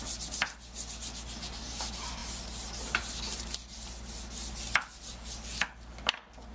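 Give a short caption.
The back of a wooden spoon rubbing quickly back and forth over paper on an inked printing plate, burnishing the print.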